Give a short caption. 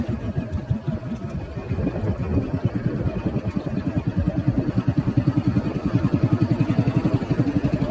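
Motorcycle engine running steadily on the move, pulsing in a fast, even beat, easing off a little a couple of times.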